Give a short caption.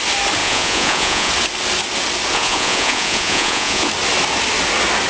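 Steady din of a garment factory floor: many machines running together in a dense, even noise, with faint irregular clicks and knocks.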